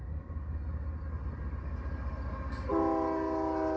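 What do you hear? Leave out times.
CPKC freight locomotive's multi-note air horn sounding the grade-crossing signal: two long blasts, one short and one long, the train's approach to a level crossing. Under it the diesel locomotives rumble louder as they near, and after the last blast the locomotives and loaded grain hopper cars roll past close by.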